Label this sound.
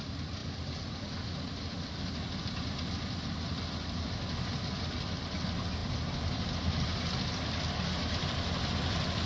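combine harvester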